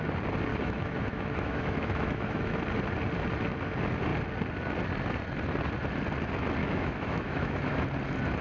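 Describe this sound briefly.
Kawasaki ZR-7's air-cooled inline-four engine pulling a motorcycle along at road speed, with heavy wind rush over the microphone.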